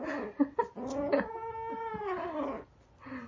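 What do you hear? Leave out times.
Orange tabby kitten growling with a fluffy toy in its mouth.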